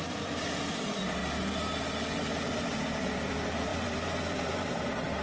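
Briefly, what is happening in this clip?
Shantui SD16 crawler bulldozer's diesel engine running steadily as the dozer pushes soil and gravel, with a few short knocks along the way.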